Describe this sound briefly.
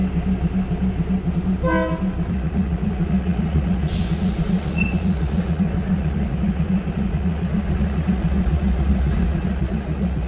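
Diesel train engine idling in a steady low drone while the train stands at a station.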